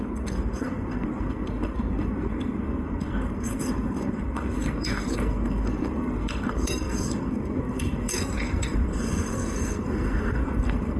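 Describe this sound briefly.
Close-up eating sounds of instant ramen noodles: chewing and slurping, with metal chopsticks clicking against the bowl.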